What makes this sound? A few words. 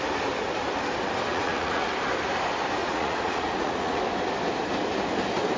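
freight train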